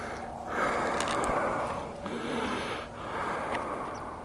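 A person breathing heavily close to the microphone, about three long breaths in a row.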